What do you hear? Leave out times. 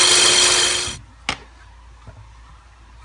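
Hand-held electric angle grinder grinding metal.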